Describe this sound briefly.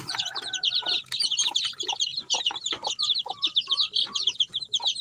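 Many young crossbred chicks peeping rapidly and without a break, a dense high chorus of short falling peeps. Scattered knocks and a few brief noisy bursts sound through it.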